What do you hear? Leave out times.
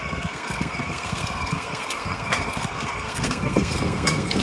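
Krab-S-Light track-geometry measuring trolley rolling along the rails as it is pushed: a steady rattling rumble of its wheels on the rail, with a faint steady whine and scattered clicks. Footsteps crunch on the ballast.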